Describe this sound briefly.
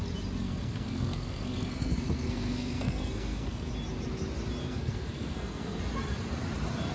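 Steady road traffic noise from vehicles passing on a busy road beside the stall.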